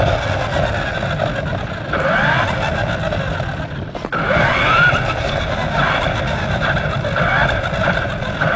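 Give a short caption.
Remote-control car's motor whining, its pitch rising and falling again and again as the car speeds up and slows, over a rumble of the small tyres rolling on a concrete path.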